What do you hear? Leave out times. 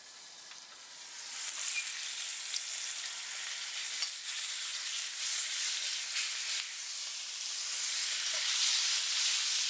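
Sandhill crane steaks searing in butter in a hot cast iron skillet, sizzling steadily.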